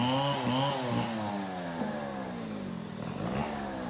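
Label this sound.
engine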